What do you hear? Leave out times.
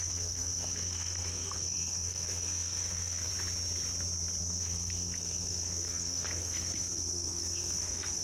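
A steady, high-pitched insect chorus: one unbroken buzz throughout, over a low rumble, with faint scattered clicks and rustles.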